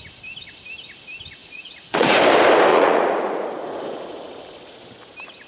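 A single shot from a .308 Ruger Precision Rifle about two seconds in: a sharp crack followed by an echo that fades away over about three seconds.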